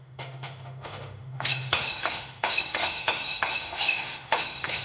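Peanuts being dry-roasted in a steel kadai and stirred with a wooden spatula: the nuts rattle and scrape against the metal, and the pan rings with each stroke. The stirring is lighter for the first second and a half, then quick and steady.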